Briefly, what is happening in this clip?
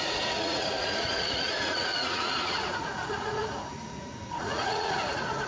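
Tamiya Hilux High-Lift RC truck's electric motor and gearbox whining, the pitch rising and falling with the throttle as it crawls.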